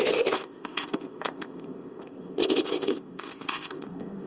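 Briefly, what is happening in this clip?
Workshop sounds across quick cuts: two short bursts of rough noise and a few sharp taps.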